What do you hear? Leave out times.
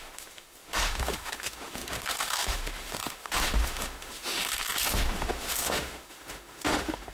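Hatchet blows chopping into a dead, partly rotten log, the wood cracking and splintering with each strike.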